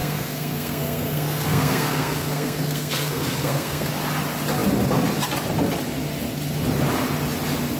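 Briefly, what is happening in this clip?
Mechanical stamping presses running in a press shop.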